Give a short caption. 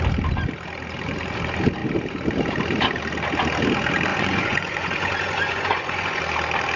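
Caterpillar D2's four-cylinder diesel engine running steadily as the crawler works, pulling a moldboard plow.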